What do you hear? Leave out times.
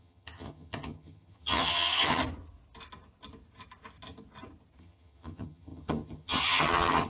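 Milwaukee Fuel cordless impact driver in several short runs, driving the screws that fasten the cover onto a metal junction box, with light clicks and handling of the metal box between runs.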